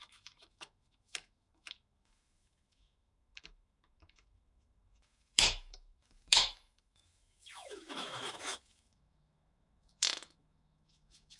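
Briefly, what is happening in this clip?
Bench work on a pocket knife. Light clicking and scraping comes first.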